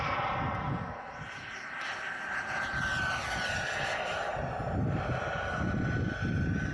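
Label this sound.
model jet turbine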